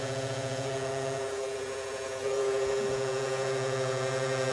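Electric kitchen blender motor running steadily with a whine, getting louder about halfway through.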